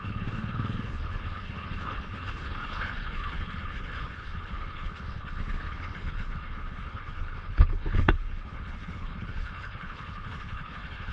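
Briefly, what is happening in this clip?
Royal Enfield 500cc single-cylinder motorcycle engine running as the bike rides over a cobbled street.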